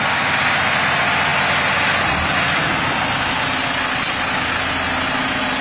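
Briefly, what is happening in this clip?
Diesel engines of a Massey Ferguson 7618 and a Claas Arion 540 tractor running steadily, one of them straight-piped, with the engine note shifting a little over time.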